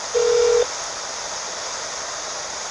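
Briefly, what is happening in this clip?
Telephone ringing tone heard down the line while a call waits to be put through to an agent.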